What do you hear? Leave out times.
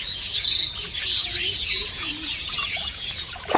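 Water splashing and sloshing as a fishing net is worked and pulled through shallow river water, with scattered sharp splashes and a few short bird calls.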